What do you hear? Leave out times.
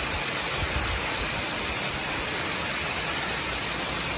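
Summer downpour: steady heavy rain falling, an even hiss.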